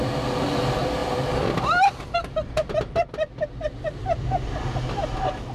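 Light aerobatic aircraft's engine droning in the cockpit, cut back suddenly about two seconds in as the plane rolls. A rapid run of short high-pitched chirps, about four a second, follows over the quieter engine.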